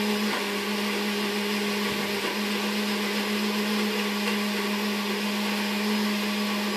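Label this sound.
blender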